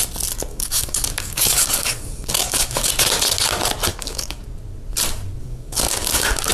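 Scissors cutting open a paper envelope: runs of short snips with paper crinkling, broken by brief pauses.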